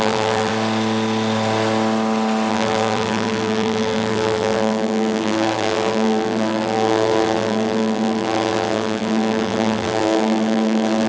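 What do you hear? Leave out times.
The Embraer EMB 110 Bandeirante's Pratt & Whitney PT6A turboprop engines and propellers running steadily, heard from inside the cabin.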